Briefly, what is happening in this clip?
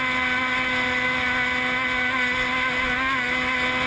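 Race boat's outboard engine at racing speed, heard from on board.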